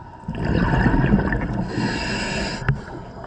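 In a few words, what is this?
scuba regulator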